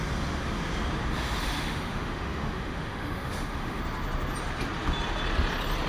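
Busy city traffic picked up by a car dashcam's built-in microphone: a steady low rumble of engines and tyres, with a double-decker bus right alongside. A brief hiss comes about a second in.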